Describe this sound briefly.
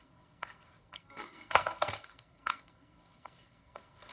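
Hard plastic cordless drills being handled.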